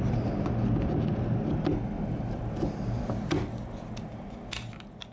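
Plastic axle, differential-housing and driveshaft parts of an RC truck clicking and knocking together as they are handled and fitted, a few sharp clicks standing out over a steady low hum. The sound fades away near the end.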